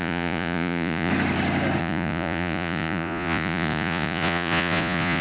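Mud-bogging truck engines running at a steady pitch. The sound drops out briefly about halfway through, then an engine runs steadily again.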